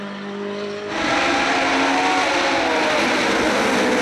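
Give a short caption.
Racing car engines at full throttle on a hillclimb, revving up and dropping in pitch at each upshift.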